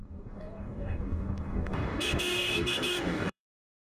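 A vehicle horn honks in a few short, quick blasts for just over a second, about two seconds in, over motorcycle engine and road noise while riding. A steady beep tone ends just as the sound opens, and everything cuts off abruptly shortly before the end.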